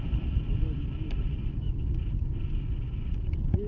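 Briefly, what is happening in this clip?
Wind rushing over the camera's microphone in paraglider flight: a steady low rumble.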